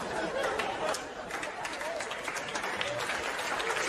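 Stand-up comedy audience laughing and applauding: many hands clapping under a mass of laughing voices, steady throughout.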